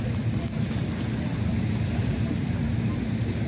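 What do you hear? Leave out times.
Steady low rumble of wind buffeting the microphone beside open, choppy water.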